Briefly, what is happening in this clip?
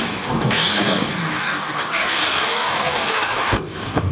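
RC monster truck's electric motor whining up and down in pitch as the truck accelerates, wheelies and turns, with tyres scrubbing on the concrete floor.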